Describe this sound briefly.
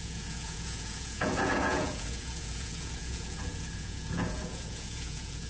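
Diced patty pan squash and carrots sizzling steadily as they sauté in butter in a frying pan. A spatula stirs them.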